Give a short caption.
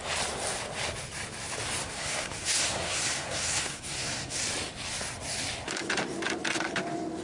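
Paint roller rolling porch paint onto rough concrete steps, a run of repeated rubbing strokes.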